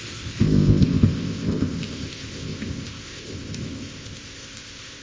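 Steady rain, with a rumble of thunder that breaks in about half a second in and slowly dies away over the next few seconds.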